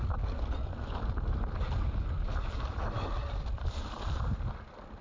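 Wind rumbling over a GoPro's microphone while a mountain bike is ridden along a trail, with a steady rush of trail noise.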